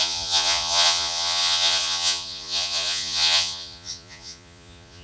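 Bicycle chain, sprockets and rear wheel spinning as the pedals are cranked by hand, giving a fast metallic rattle and ticking that dies away about three and a half seconds in.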